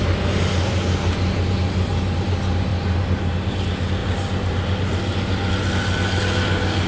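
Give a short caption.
JNR DE10 diesel-hydraulic locomotive hauling passenger coaches.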